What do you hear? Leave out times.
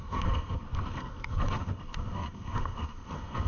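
Walking along a wet dirt path in the rain: footsteps and the rustle of a rain jacket, with wind rumbling on the microphone in uneven gusts and a scatter of sharp little ticks.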